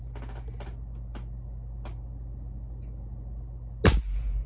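Diana 48 side-lever spring-piston air rifle in .177 firing one shot about three and a half seconds in: a single sharp report with a short tail that dies away in about half a second. A few faint clicks come before it and one more just after.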